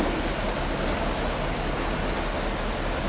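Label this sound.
ambient noise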